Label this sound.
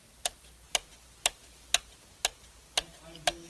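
ticking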